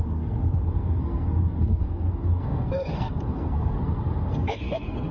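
Steady low road and engine rumble inside a car's cabin while driving at highway speed.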